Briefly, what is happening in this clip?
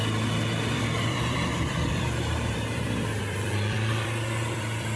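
Modified off-road 4x4's engine running loud and steady under load as it crawls up a steep slope, its pitch stepping up and down a few times as the revs change.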